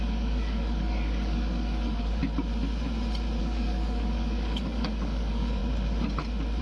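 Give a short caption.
Tata Hitachi ZAXIS 140 excavator's diesel engine running steadily as the machine works, with scattered sharp clicks and clanks.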